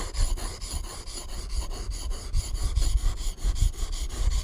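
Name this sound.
whetstone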